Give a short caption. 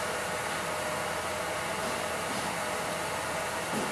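Chamber vacuum skin-packing machine running its packing cycle.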